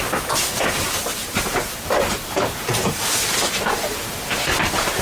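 Scattered light clicks and knocks of handling in a small workshop, irregular and a few a second.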